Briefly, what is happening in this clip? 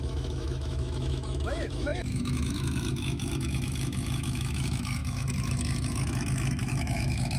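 A vehicle engine idling steadily with a low rumble.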